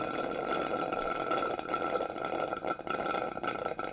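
Continuous slurping through a straw from a plastic cup of iced drink, a steady rasp of air and liquid that keeps on without a break.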